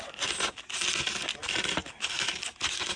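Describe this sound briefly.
Bag of Hot Cheetos being crushed by hand: crinkling plastic packet and crunching chips.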